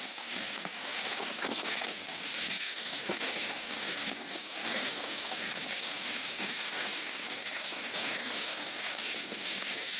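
Tall grass rustling and swishing as people push through it on foot, a dense hiss with many small crackles that swells and eases with their steps.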